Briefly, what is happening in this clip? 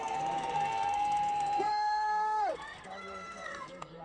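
Spectators shouting long drawn-out calls of support, several voices overlapping.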